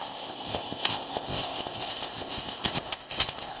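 Footsteps on a stone path: irregular short clicks over a steady background hiss.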